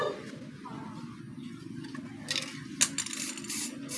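Aerosol spray can of clear coat hissing in several short bursts in the second half, sprayed onto a mountain bike crank arm.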